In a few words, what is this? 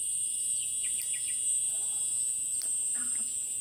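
rooster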